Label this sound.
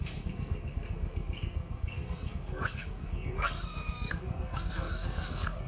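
monkey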